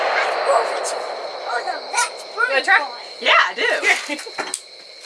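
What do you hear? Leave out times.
Rifle gunfire.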